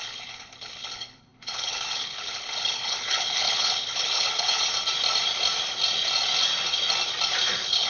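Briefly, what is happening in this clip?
Manual chain hoist being hauled by hand, its chain clattering and ratchet clicking steadily as it lifts a cast-iron stoker engine, with a few brief pauses between pulls.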